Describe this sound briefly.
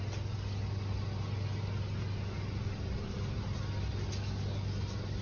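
Steady low machine hum, with a few faint clicks now and then.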